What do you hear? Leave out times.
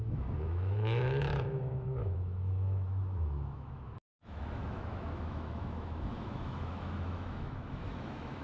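U-Haul box van's engine running, heard from inside the cab.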